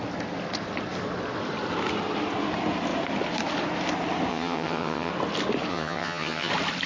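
Water sloshing and lapping at the side of a small boat, with wind on the microphone and a few sharp light knocks of gear being handled on deck.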